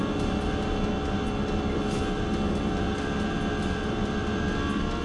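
Turbocharged Honda K20 2.0-litre four-cylinder at full throttle in fifth gear, heard from inside the CRX's stripped race cockpit at about 200 mph: a steady high-rpm drone over a heavy rush of wind and road noise.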